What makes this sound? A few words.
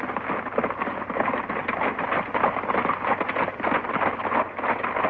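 horse hooves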